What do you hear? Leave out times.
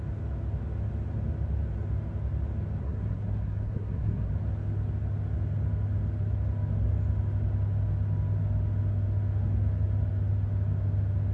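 Pesa Link class 632 diesel railcar running along the line, heard from inside: a steady diesel engine drone with rail rumble.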